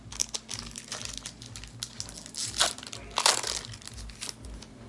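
Foil wrapper of a Pokémon trading card booster pack crinkling as it is handled and torn open, with a couple of louder rips about three seconds in.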